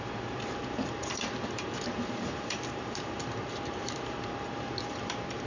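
Scattered small clicks and taps as the cooling fans are handled and seated into an open laptop's chassis, over a steady faint hum.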